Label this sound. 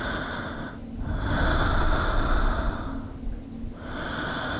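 breathing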